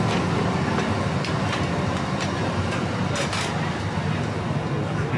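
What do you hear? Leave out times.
Busy street-food stall ambience: a steady din of crowd chatter and passing traffic.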